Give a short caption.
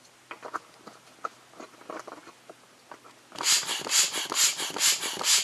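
Foot pump inflating a PVC inflatable rowing boat: quick, even whooshing pump strokes.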